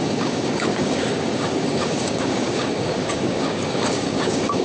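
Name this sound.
hand saw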